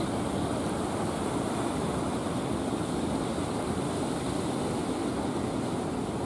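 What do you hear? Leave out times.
Sea surf and waves washing, with wind on the microphone.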